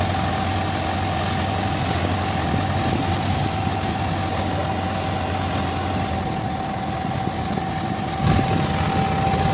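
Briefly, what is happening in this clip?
Heavy diesel engines of a concrete transit mixer truck and a crane running steadily.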